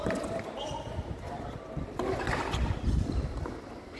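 Tennis ball struck by rackets and bouncing on a hard court during a rally: a sharp hit about a quarter second in, then a few more hits close together around the middle.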